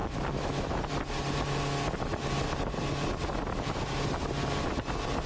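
Twin outboard motors running steadily at high speed, over the rush of the wake and spray, with wind buffeting the microphone and irregular thumps as the hull runs through choppy water.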